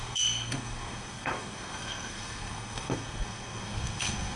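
Scattered metal clinks and knocks of tools and motor parts being handled on a wooden floor: a ringing clink about half a second in, a few duller knocks, and two sharper clicks near the end as an impact driver's bit is fitted to the motor's end-cap bolt.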